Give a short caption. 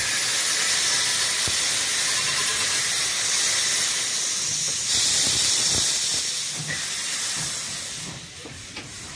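Haine-Saint-Pierre tank steam locomotive heard from its footplate while running, a steady low rumble with knocks and rattles.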